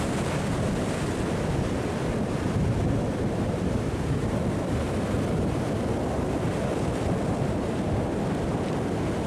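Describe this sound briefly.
Sea surf breaking and washing against shoreline rocks, a continuous rushing wash whose hiss swells a couple of times, with wind buffeting the microphone.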